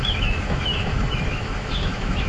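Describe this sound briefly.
Truck running with a steady low rumble, with short high chirps scattered over it.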